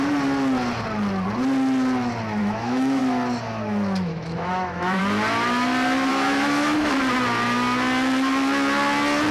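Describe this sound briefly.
Honda Civic Type R's four-cylinder race engine at full throttle, heard from inside the caged cabin. It revs high and climbs through the gears, with sharp drops in pitch at each upshift.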